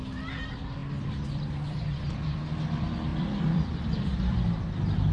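Low engine hum, steady in pitch and slowly growing louder.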